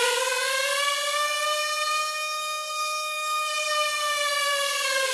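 A siren wail: one long tone that slowly rises in pitch to a peak about halfway through, then slowly falls again.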